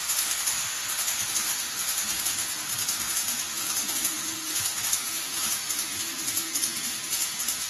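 Model of a 583 Series electric train running on its track: a faint steady rolling rattle with quick light clicks from the wheels over the rail joints, under a faint hum from the motor.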